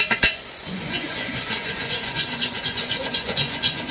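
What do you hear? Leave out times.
Wire brush scrubbing slag off a fresh E6013 stick weld on steel tube in rapid, even back-and-forth strokes that make the tube ring.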